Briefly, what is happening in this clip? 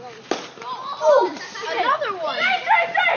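Boys' voices shouting and calling out during a backyard wiffle ball game, coming and going in bursts, with a few sharp knocks in between.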